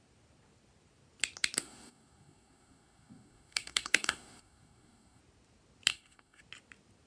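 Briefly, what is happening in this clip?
Small plastic objects being handled: scattered sharp clicks and a few short bursts of clicking clatter.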